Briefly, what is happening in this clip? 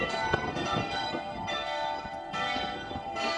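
Full peal of three swinging church bells tuned d'', e'' and f-sharp'', their strokes overlapping continuously over a sustained ringing hum.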